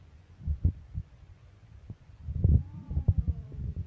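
Scattered low, dull bumps of a handheld phone being moved, with a faint short voice-like call about three seconds in.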